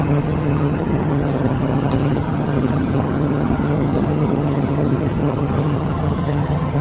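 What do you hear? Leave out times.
Steady in-flight cabin noise of an Airbus A330-300 heard inside its lavatory.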